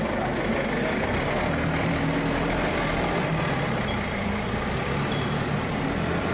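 Yale forklift truck's engine running steadily as the loaded forklift drives away.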